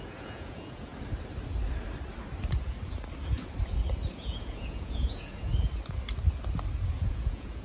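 Rustling and handling noise as carabiners are clipped onto a backpack, with a few sharp metal clicks. A bird chirps faintly about halfway through.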